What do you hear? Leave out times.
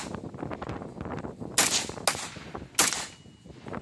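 AK-pattern rifle fired semi-automatically.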